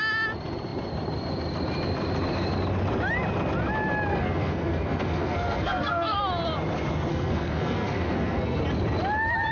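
Wind rushing over an open-top Test Track ride vehicle running at speed on the outdoor track, a steady loud rush with rumble underneath. Riders give a few brief whoops over it.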